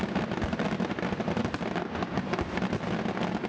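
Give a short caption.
Fireworks display in a dense barrage: aerial shells bursting and crackling in rapid, overlapping bangs that keep up without a break.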